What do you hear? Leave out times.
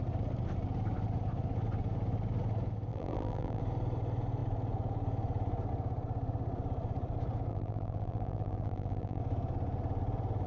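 A vehicle's engine running steadily at an even pace while under way on a rough track.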